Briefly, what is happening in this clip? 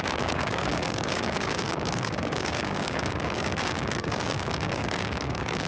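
Small speedboat's outboard motor running at speed, with water rushing past the hull and wind buffeting the microphone.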